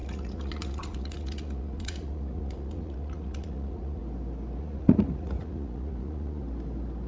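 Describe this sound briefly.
Ice cubes clinking in a clear cup as iced coffee with milk is stirred with a glass straw.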